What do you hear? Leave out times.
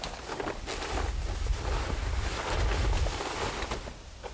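Plastic tarp crinkling and rustling as it is pulled off a sawmill.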